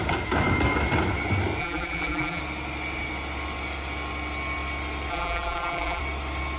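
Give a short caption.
CNG Mack LEU front-loader garbage truck with a McNeilus body running.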